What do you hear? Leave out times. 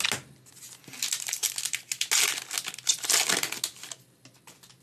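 Foil trading-card pack torn open by hand.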